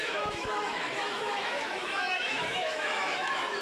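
Fight crowd chatter: a steady hubbub of many voices talking over one another around the ring.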